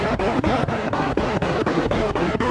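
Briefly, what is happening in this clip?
Spirit box sweeping through FM/AM radio stations.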